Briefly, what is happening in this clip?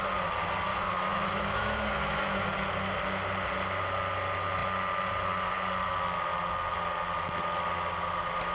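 Multirotor drone's propellers and motors whining steadily in flight.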